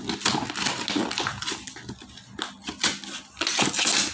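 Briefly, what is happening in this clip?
A utility knife slicing and scraping through packing tape and plastic wrap on a cardboard shipping box, with tearing and crinkling of the wrap as it is pulled open.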